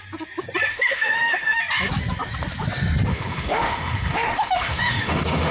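Gamecocks crowing and clucking, several separate calls at intervals over a low steady background.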